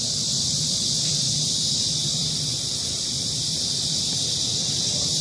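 A steady high-pitched hiss over a faint low hum.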